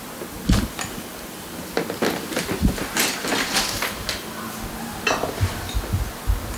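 Scattered knocks and taps, the loudest a single sharp knock about half a second in, with a run of soft low thumps near the end.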